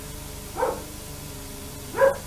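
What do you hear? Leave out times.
A dog barking.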